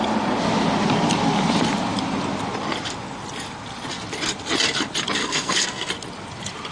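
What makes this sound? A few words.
car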